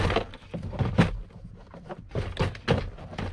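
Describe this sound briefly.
Peugeot 407 plastic door card being pressed and knocked onto the top of the door: a run of knocks, thunks and plastic scraping as the panel is worked into place, not yet seated.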